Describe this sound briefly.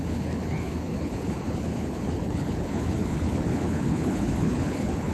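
Ocean surf breaking and washing up onto a sandy beach.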